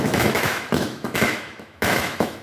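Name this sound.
firecrackers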